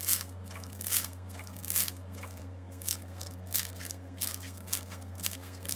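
Small foam beads in a glass bowl crunching as a hand presses into them: short crisp crunches about once a second, coming faster in the second half.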